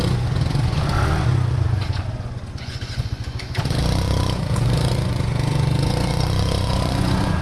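Motor scooter engine running at low speed while the scooter is eased around a gate barrier onto a dirt track; the engine note drops off about two seconds in and picks up again a second later.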